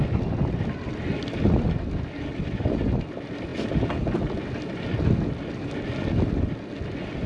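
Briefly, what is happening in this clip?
Wind buffeting the microphone of a camera on a moving bicycle, rising and falling in uneven gusts, over the rolling noise of the ride.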